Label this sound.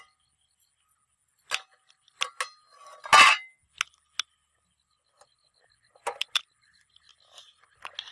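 cookware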